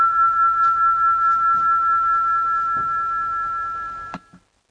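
A steady high ringing tone, two close pitches that pulse slightly against each other, slowly fading and then cutting off abruptly into dead silence about four seconds in. The sudden dropout comes as the stream's audio is being fixed.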